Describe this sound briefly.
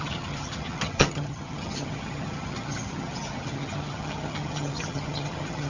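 Steady low rumbling background noise.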